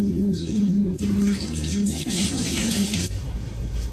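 Water poured from a glass pitcher into a plant pot, a steady stream that stops a little past three seconds in.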